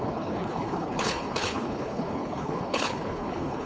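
A few faint camera shutter clicks, about a second, a second and a half and three seconds in, over low steady background noise.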